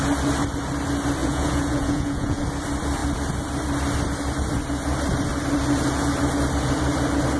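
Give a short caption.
Tour boat's engine running steadily, a low rumble.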